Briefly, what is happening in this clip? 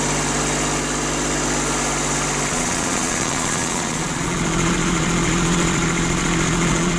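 Kubota compact tractor's diesel engine running steadily, its note shifting a few times.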